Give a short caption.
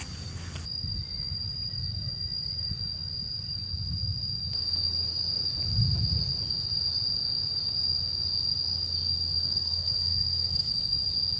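Steady, high-pitched drone of insects, one unbroken tone throughout, with a few soft low thumps and faint clicks beneath it.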